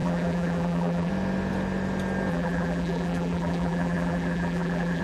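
Steady machine hum: a constant low drone with a thin high whine above it and a few faint clicks.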